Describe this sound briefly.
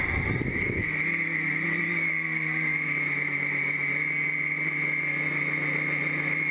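Brushless motors and propellers of a quadcopter, heard from a camera mounted on its own frame.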